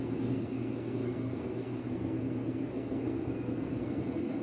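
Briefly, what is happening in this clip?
Case IH 2366 rotary combine running under load while harvesting wheat: a steady, unchanging mechanical drone of engine and threshing drives, heard through the cab.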